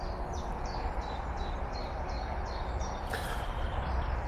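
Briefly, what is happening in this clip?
Steady low rumble of motorway traffic.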